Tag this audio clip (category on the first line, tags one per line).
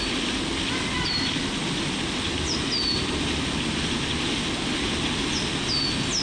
Soundscapes > Nature
nature
modified-soundscape
raspberry-pi
artistic-intervention
field-recording
alice-holt-forest
natural-soundscape
Dendrophone
soundscape
phenological-recording
data-to-sound
weather-data
sound-installation